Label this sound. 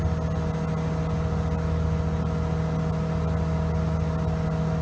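diesel engine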